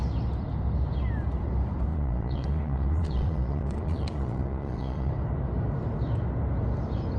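Small birds chirping, short high falling chirps about once a second, over a steady low rumble.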